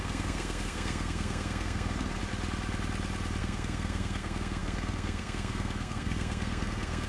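Motorcycle engine running steadily at low road speed, heard from the rider's own bike through a helmet-mounted camera: a low, even engine note.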